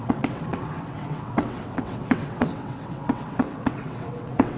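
Chalk writing on a chalkboard: faint, irregular sharp taps and short strokes as each letter is written.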